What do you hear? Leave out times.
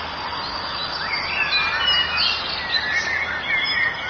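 Several songbirds chirping and trilling over a steady haze of suburban background noise.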